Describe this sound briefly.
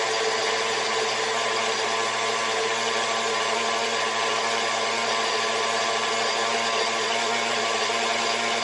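Hamilton Beach personal blender's motor blending chunks of fruit and green tea into a smoothie. A short pulse.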